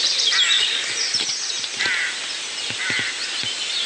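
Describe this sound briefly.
Birds singing and calling in open country, several short chirping phrases overlapping.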